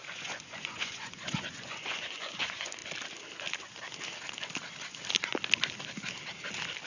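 Two puppies, a German shorthaired pointer and a Dogue de Bordeaux, scuffling together on gravel: faint, scattered crunches and clicks of paws on the stones, with soft dog breath sounds.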